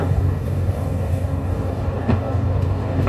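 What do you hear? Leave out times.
Hyundai crawler excavator's diesel engine running steadily under working load.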